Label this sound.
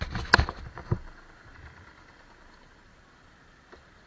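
knocks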